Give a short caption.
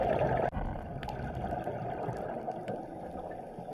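Scuba regulator exhaust bubbles heard through an action camera's underwater housing.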